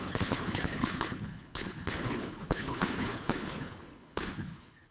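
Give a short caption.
Consumer firework battery firing shot after shot, each a sharp bang that trails off into crackling.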